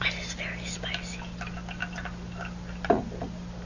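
Soft whispered talking close to the microphone, then a single sharp click a little past two and a half seconds in, over a steady low hum.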